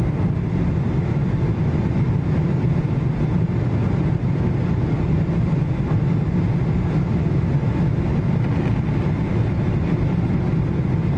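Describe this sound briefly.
Steady cabin noise inside a Boeing 777-200 on approach with its wing flaps extended: a low, even rumble of jet engines and airflow with a faint steady whine above it.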